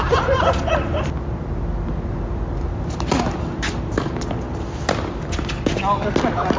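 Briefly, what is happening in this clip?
Tennis ball struck by rackets during doubles play.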